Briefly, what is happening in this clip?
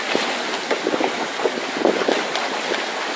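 Water rushing and splashing along the hull of a small sailing boat under way, with wind noise and irregular short slaps and clicks.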